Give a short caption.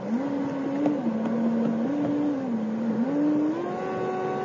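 Car engine and road noise heard from inside the cabin on a winding road.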